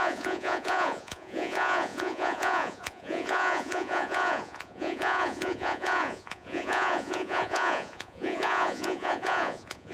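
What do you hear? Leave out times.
A large crowd of protesters chanting slogans in unison, in a steady rhythm of short shouted phrases repeated over and over.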